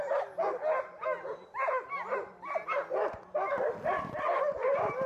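A team of sled dogs barking all at once, many calls overlapping in a constant din without a break.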